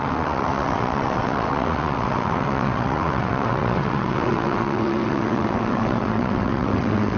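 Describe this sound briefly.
Steady road traffic noise.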